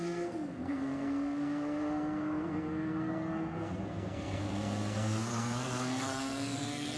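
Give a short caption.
Vintage racing sports cars accelerating hard past one after another. Their engines climb in pitch through each gear, with sudden drops at every upshift.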